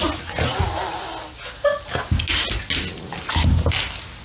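A dog pawing and nosing at a fleece-covered pet bed: a string of short thumps and scuffs, with the loudest, heaviest thump about three and a half seconds in.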